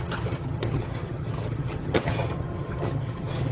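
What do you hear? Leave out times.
Deco mesh and ribbon rustling and crinkling, with scattered light clicks and taps, as hands work cable ties through the mesh to fasten a sign onto the wreath. A steady low hum lies underneath.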